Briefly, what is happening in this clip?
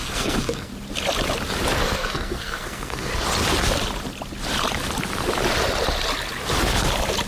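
Wind buffeting the microphone and water lapping around a small fishing boat on choppy water, swelling and dipping.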